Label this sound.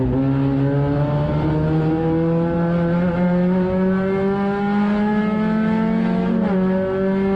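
race car engine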